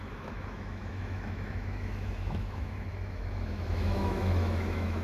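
EMD V16 two-stroke diesel engine of a Via Rail F40PH-2 locomotive running as it approaches and passes beneath, a low steady drone that grows louder and is strongest about four seconds in.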